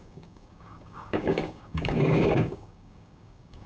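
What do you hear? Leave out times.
Clicks, knocks and a short scrape as the plastic cover is worked off a Stihl MS201T chainsaw and tools are handled.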